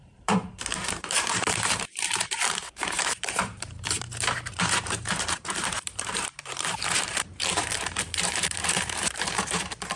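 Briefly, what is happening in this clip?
Wrapped plastic tea and snack sachets crinkling and rustling as they are handled and slotted one by one into drawer compartments, with many light clicks and taps.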